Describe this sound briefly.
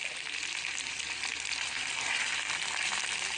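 Sliced onions and chillies sizzling in hot oil in a kadai: a steady crackling hiss, with a metal spoon stirring them through the oil.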